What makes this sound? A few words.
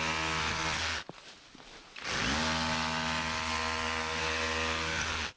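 power tool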